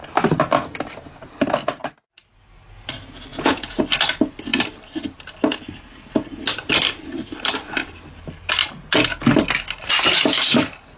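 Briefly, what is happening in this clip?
Small plastic toy-kitchen pieces being handled.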